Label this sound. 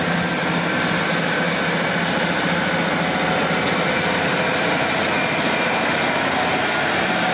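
diesel train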